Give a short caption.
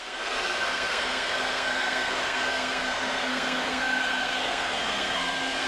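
Vacuum cleaner running loudly, a steady rushing noise with a constant whine.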